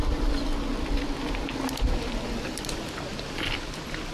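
Mountain bike ridden on a dirt trail, heard from a camera mounted on the bike or rider: wind and tyre rumble with a steady hum and a few sharp clicks and rattles. The rumble eases toward the end.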